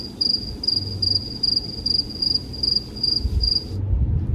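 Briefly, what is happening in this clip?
Cricket chirping.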